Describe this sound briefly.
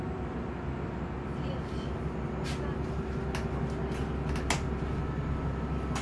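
Ride noise inside a moving city bus: a steady engine and road drone with scattered sharp clicks and rattles.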